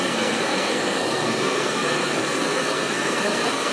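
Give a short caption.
Handheld hair dryer running steadily, blowing on a short haircut during blow-dry styling.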